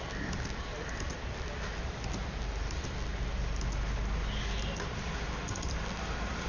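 Computer keyboard keys clicking at irregular intervals, the spacebar pressed to drop points along a line, with a quick cluster of clicks about five and a half seconds in, over a low steady hum.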